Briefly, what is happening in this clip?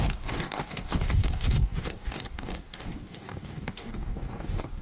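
Hooves of several wild horses trotting over dry, dusty dirt.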